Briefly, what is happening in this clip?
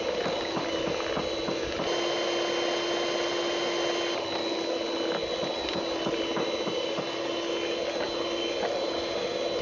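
A few light taps.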